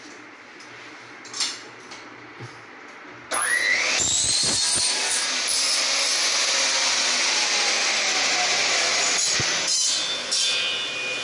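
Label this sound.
electric motor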